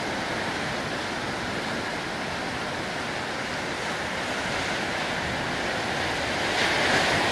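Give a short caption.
Rough sea in a heavy swell: waves surging and breaking in a steady rush, with wind.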